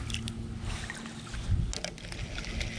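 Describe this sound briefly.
Spinning reel being cranked to retrieve a lure, a soft steady whirr, with light water sounds against the kayak and a few small clicks and knocks of the gear.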